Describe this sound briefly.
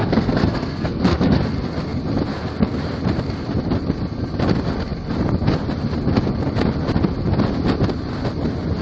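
Wind buffeting a microphone on top of a haul truck that rides on a lowbed trailer at highway speed, over a steady rumble from the tractor-trailer rig and the road. A few sharp knocks or rattles cut through.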